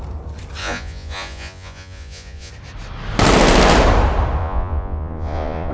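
Gunfire: a quick run of shots in the first few seconds, then one very loud blast about three and a half seconds in that dies away slowly.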